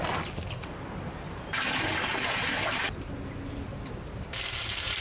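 Rushing water in two loud bursts that start and stop abruptly, with insects chirping steadily between them.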